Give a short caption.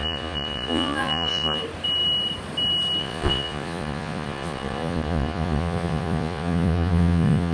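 Interior of a Solaris Urbino 15 city bus pulling away and driving on.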